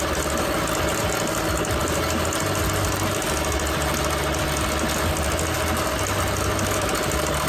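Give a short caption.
Bernina Q24 longarm quilting machine running steadily as it free-motion stitches, with a constant hum.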